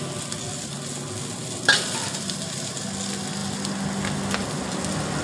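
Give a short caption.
Vegetables and egg sizzling in a steel wok.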